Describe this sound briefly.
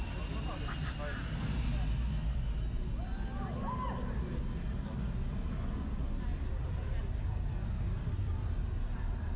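A steady, loud rumble with a thin whine above it that rises slowly and evenly in pitch all the way through, like a jet engine spooling up.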